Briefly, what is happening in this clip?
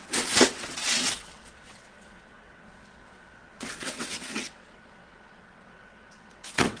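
Packaging and plastic supplement bottles being handled on a counter: irregular bursts of crinkling, rustling and sharp clicks as items are picked up, shown and set down, with short quiet gaps between.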